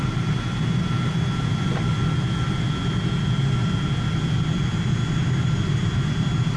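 Steady cabin noise inside a Boeing 777-200 airliner: an even low rumble of air and machinery with two thin steady whines over it, and a faint click about two seconds in.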